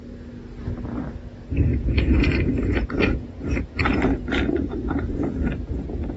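Wooden toy train rolling along wooden railway track: a faint low rumble with light irregular clicks, starting about two seconds in and fading out near the end.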